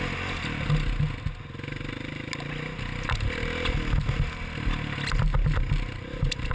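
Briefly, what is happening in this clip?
Dirt bike engine running and revving as it is ridden over a rough dirt track, heard from a helmet-mounted camera, with rattling knocks from the bumps.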